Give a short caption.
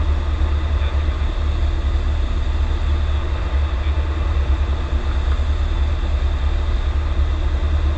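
Steady drone of a Cessna 172's piston engine and propeller heard from inside the cabin, on final approach to landing.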